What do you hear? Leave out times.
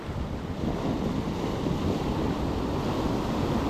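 Surf breaking on coastal rocks, with wind on the microphone.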